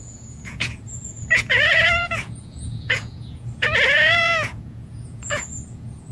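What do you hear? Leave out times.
Scottish Fold kitten chattering at birds: a long run of quick clicking, chirping chatters.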